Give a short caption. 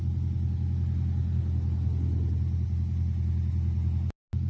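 1970 MGB roadster's 1.8-litre four-cylinder engine idling at a steady, even pitch. The engine is said to have about 300 miles since an overhaul.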